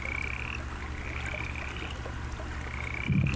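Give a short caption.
Night-time frog chorus.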